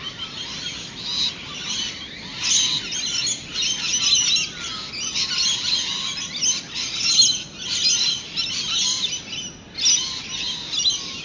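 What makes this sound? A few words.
bird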